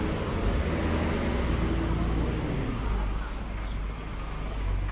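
Motor vehicle engine running close by with a low rumble, its engine hum fading after about three seconds while the rumble goes on.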